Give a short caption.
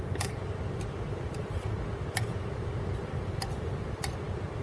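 Spoon clicking and scraping against a camp mug while eating: a dozen or so short, sharp clicks at irregular intervals over a faint steady background noise.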